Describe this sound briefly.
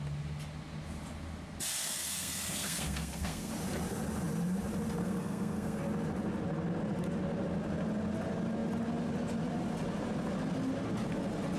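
ZiU-682 trolleybus running, a steady low rumble of motor and road noise.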